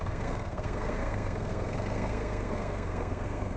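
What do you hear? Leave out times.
KTM Adventure X motorcycle's single-cylinder engine running steadily under load, climbing an off-road slope with a rider and pillion aboard.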